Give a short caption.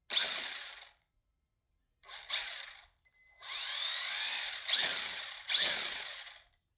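Electric motor and drivetrain of a Wltoy A979B RC buggy revved in about seven sharp throttle bursts, the wheels spinning freely off the ground, each burst winding down after the throttle is released.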